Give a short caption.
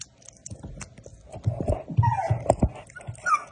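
A puppy gives three short, high whines while mouthing a sausage held to its mouth, with small wet chewing and licking clicks between them.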